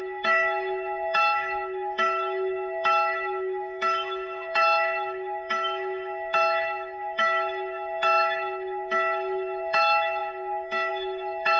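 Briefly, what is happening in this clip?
A single swinging church bell ringing in a steady, even rhythm of strokes, each stroke ringing on into the next. This is the pre-ringing with one bell that calls to a service half an hour before it begins.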